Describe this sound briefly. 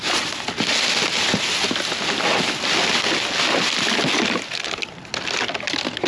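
Plastic bags crinkling and rustling as gloved hands dig through a pile of trash, with short knocks and clatters of plastic containers being moved.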